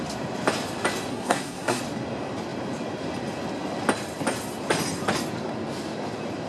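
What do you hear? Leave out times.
Empty Herzog freight cars of a passing freight train rolling by: wheels clicking over rail joints in frequent, irregular sharp clicks over a steady rolling rumble.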